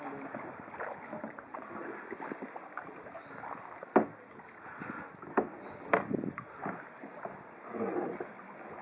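Kayak paddles dipping and splashing in calm creek water. A few sharp knocks come a little past the middle.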